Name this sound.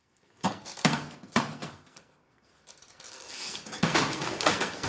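thumps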